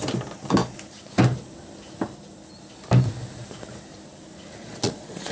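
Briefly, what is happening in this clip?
A few short knocks and taps as the shoes and tools are handled.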